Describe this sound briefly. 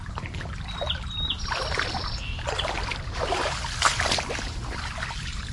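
Water splashing and sloshing in irregular strokes, over a steady low rumble.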